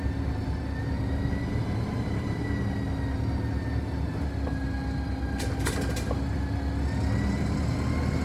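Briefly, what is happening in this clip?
Inside a moving city bus: a steady low rumble of drive and road noise, with a whine whose pitch slowly rises and falls as the bus changes speed.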